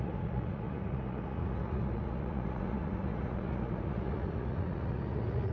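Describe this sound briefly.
Volvo truck's diesel engine running while driving, heard from inside the cab, its note rising and easing with the throttle.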